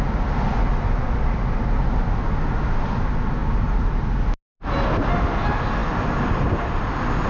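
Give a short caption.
City traffic and road noise in three cut-together segments.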